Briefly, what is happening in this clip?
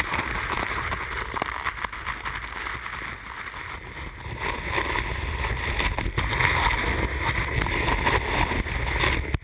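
Alpine snowboard carving on snow: a steady rushing hiss of the edge cutting and spraying snow, with low wind rumble on a board-mounted action camera's microphone.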